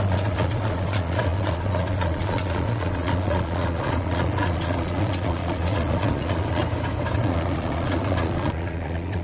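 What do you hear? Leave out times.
Tractor engine running steadily while pulling a potato digger through the soil, with the digger's chains and frame clattering.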